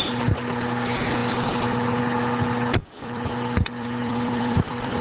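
Steady electrical hum with a low buzz, broken by three sharp clicks about two and a half, three and a half and four and a half seconds in.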